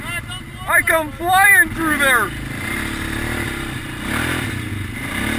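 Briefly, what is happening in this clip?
ATV engine running on a rough trail, its pitch rising and falling with the throttle, with scattered knocks from the machine over the ground.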